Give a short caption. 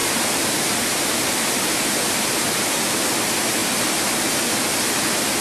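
Water pouring over a wide river weir into a foaming pool.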